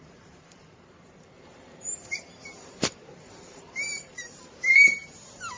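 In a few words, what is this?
puppy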